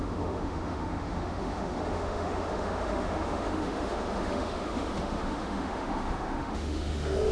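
Train rumbling steadily in the distance, an even low rumble with no speech over it; a few faint steady tones come in near the end.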